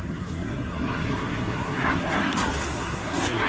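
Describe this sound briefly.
Lockheed T-33 Shooting Star's single Allison J33 turbojet heard from the ground as the jet flies aerobatics overhead: a steady, broad rumble.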